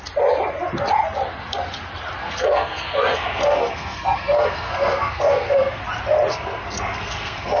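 A series of short animal calls repeated irregularly, about one or two a second.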